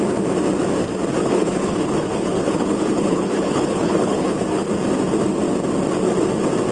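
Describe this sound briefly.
Steady engine and tyre noise of a car driving at an even speed, heard from inside the cabin.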